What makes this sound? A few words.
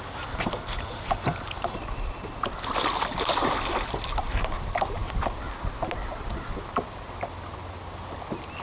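water lapping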